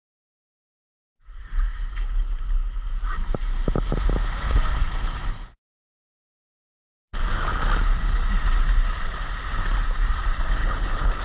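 Water rushing down a water slide during a ride, with a heavy low rumble of wind and water on the microphone, heard in two stretches broken by short gaps of dead silence.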